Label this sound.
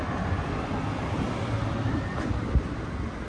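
road traffic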